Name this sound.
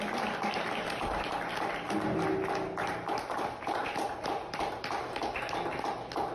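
applause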